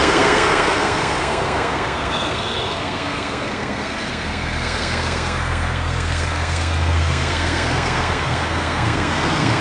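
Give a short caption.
Road traffic going past.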